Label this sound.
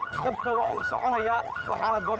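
siren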